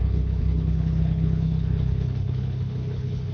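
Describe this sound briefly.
2019 Audi S3's turbocharged 2.0-litre inline-four running at a steady idle through an AWE aftermarket exhaust, a low drone.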